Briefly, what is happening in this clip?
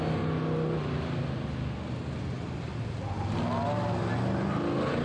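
Early-1960s Chevrolet C10 pickup's engine revving as it is driven hard through an autocross course.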